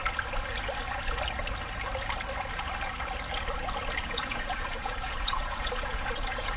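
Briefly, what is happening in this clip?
Shallow mountain river at low winter flow, gurgling faintly over and under its ice.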